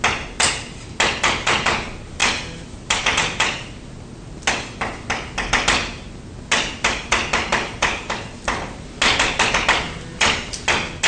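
Chalk writing on a chalkboard: a string of quick, irregular taps and short scratches as letters and words are written, with brief pauses between groups of strokes.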